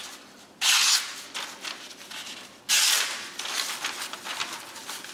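A sharp knife blade, a Benchmade Valet with M390 steel, slicing through thin phone-book paper held in the air in a paper sharpness test. There are two loud, crisp slicing strokes about a second and three seconds in, with lighter cuts and paper rustling between and after them.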